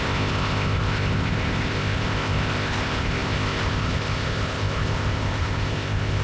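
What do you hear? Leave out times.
A freight train of open goods wagons rolling past, a steady rumble and rattle of wheels on rails.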